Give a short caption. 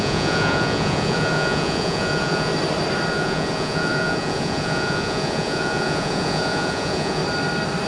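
Boeing 777-200ER airliner's twin jet engines at takeoff thrust.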